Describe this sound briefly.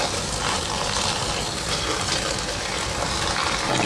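Water poured in a thin stream onto elderflowers in a ceramic bowl.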